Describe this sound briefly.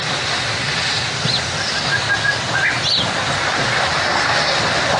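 Distant steam train approaching: a faint low rumble that slowly grows louder. Several short bird chirps and a brief trill sound over it.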